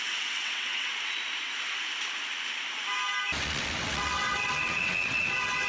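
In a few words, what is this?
street traffic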